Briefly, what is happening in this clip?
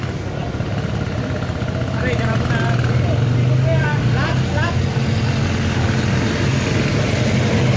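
A motor vehicle engine running nearby.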